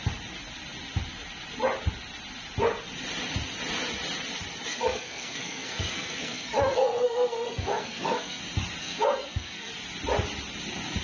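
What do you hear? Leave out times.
A dog barking on and off, in single barks and two quick runs of barks, over the steady hiss of a pressure washer spraying water.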